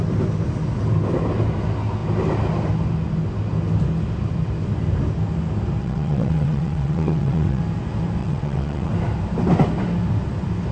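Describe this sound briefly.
JR West 321-series electric multiple unit running along the line, heard from inside the car: a steady low rumble with now and then a click of the wheels over a rail joint.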